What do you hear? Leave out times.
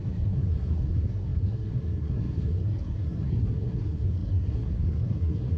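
Steady low rumble of a Boeing 747-8's cabin on approach, the jet engine and airflow noise heard from a window seat, with a faint steady high whine above it.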